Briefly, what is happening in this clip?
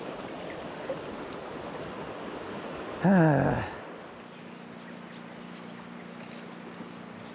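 A stream running high, a steady rush of water.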